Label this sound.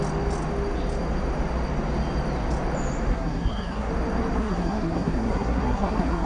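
bird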